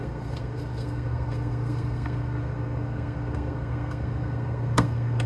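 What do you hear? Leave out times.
Small screwdrivers clicking and scraping against a brittle plastic electrical connector as it is pried up from underneath.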